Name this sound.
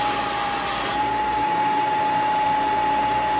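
belt sander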